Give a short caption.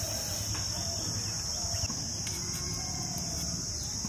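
Steady high-pitched drone of insects, crickets or cicadas.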